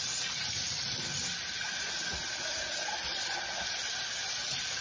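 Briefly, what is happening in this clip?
Kitchen faucet running into the sink while a glass bowl is rinsed by hand under the stream, with occasional light knocks of the bowl and dishes.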